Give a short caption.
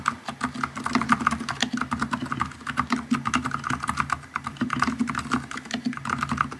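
Steady, fast typing on a NuPhy Halo75 mechanical keyboard fitted with TTC Silent Bluish White switches. The keystrokes are soft and muted, a bubbly sound ('보글보글'), with a few brief pauses in the typing.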